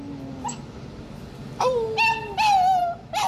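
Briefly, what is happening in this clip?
Dog whimpering and yelping.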